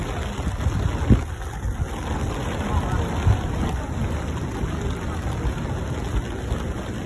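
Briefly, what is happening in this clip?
Steady hiss of rain on a wet paved street.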